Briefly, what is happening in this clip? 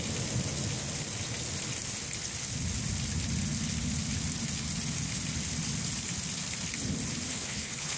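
Steady rain falling, with thunder.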